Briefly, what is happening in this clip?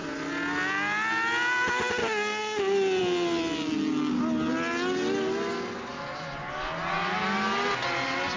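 Suzuki GSX-R 750 inline-four motorcycle engine in a kartcross buggy, driven hard and revving high. The pitch climbs through each gear and drops sharply again and again as the driver shifts and lifts off.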